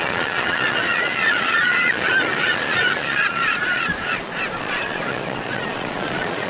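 A flock of gulls calling over the sea, many short overlapping squealing calls at once, thinning out in the second half, over a steady wash of surf.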